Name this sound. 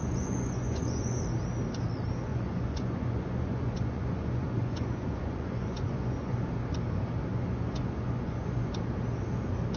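clock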